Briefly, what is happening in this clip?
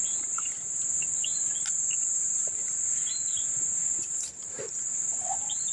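Insects droning in a steady, high-pitched buzz, with a few faint chirps here and there.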